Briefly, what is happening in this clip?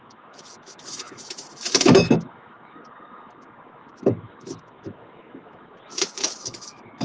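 Hand tools working at the panel by the boat's battery box. There are two bouts of scraping and metallic clinking.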